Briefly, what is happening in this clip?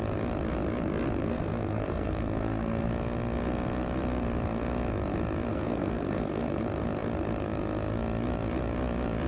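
Cage kart's racing engine running hard at race pace, heard from on board, its pitch rising and falling repeatedly as it speeds up and slows down around a dirt oval.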